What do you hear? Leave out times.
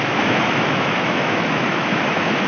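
Fast-flowing river rushing over rocks and through rapids: a steady, even noise of running water.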